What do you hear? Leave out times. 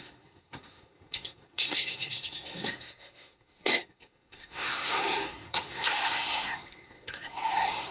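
Aluminium cookware being handled.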